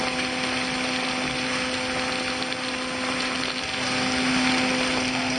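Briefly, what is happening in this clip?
Suction hose of a vacuum truck drawing gravel off a flat roof: a steady rush of air through the wide hose with a constant low hum, and gravel rattling as it is sucked in.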